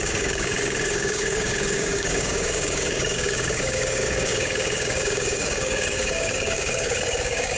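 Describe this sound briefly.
Hydraulic press pump motor running with a steady hum as the ram squashes a plastic gum container.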